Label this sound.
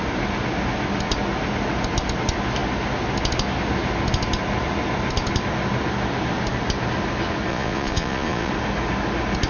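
computer clicks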